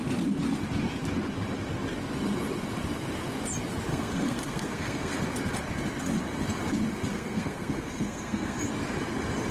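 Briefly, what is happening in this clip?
Freight train of bogie hopper wagons rolling past with a steady, loud rumble and clatter of wheels on the rails.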